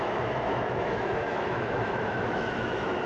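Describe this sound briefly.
A New York City Subway L train running into the station and braking to a stop, with steel wheels on rail and a falling motor whine.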